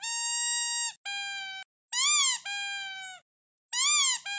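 A female cat crying out while being mated: about six short, high, squeaky cries in quick succession, some rising and falling in pitch, sounding like a squeaky toy.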